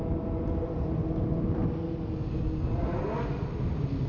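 Motorcycle engines in a group ride: a steady engine drone over low wind rumble on a helmet-mounted microphone, with a rising rev from a bike about three seconds in.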